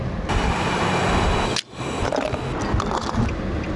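Car cabin noise: a steady low rumble of engine and road heard from inside the car, broken by a sudden brief drop a little under two seconds in, with a few light clicks after it.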